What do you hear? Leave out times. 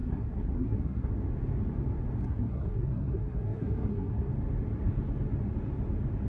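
Steady low rumble of a car driving at road speed, mostly tyre and engine noise, heard from inside the cabin.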